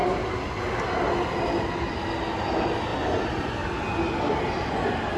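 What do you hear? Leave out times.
Electric commuter trains giving a steady rumble and hum, with faint wavering tones.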